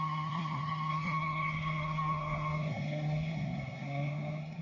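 Loud car engine held at steady high revs, with a steady high squeal over it that drops out about three seconds in.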